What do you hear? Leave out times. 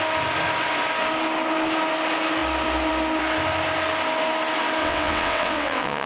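Flex-A-Lite electric radiator fan, powered from a jump-starter pack, running at full speed with a steady hum and rush of air.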